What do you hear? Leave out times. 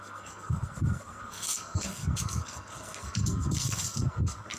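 Colour pencil rubbing and scratching on paper during colouring, with irregular dull knocks and rustles as the sheet and clipboard are handled.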